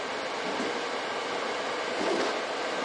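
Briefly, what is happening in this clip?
Electric commuter train running through a tunnel, heard from the driving cab: a steady rolling rumble of wheels on rail with a whine that slowly shifts in pitch and a few sharp clicks.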